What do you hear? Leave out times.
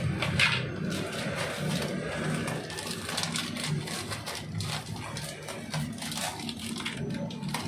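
Plastic packaging crinkling and rustling as a chrome fuel-tank cover is unwrapped and handled, with scattered small clicks and scrapes over a low background rumble.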